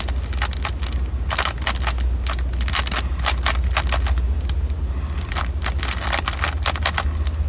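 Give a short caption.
3x3 Rubik's Cube being turned fast by hand in a speed solve: quick runs of plastic clicking and clacking as the layers snap round, broken by short pauses.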